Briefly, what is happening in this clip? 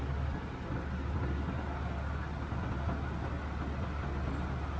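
New Holland 8080 combine harvester's diesel engine running at a steady idle, a low drone.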